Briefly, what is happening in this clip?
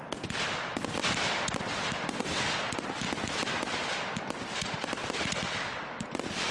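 Aerial fireworks going off in a continuous barrage.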